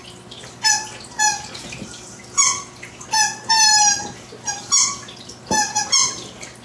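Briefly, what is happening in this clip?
Rubber squeaky toy squeaked over and over as a West Highland terrier chews it: about a dozen short, high squeaks, each dipping slightly in pitch, in irregular bunches.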